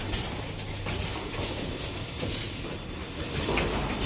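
Automatic rapid test kit assembly machine running: a steady low hum with repeated clicks and knocks from its moving parts.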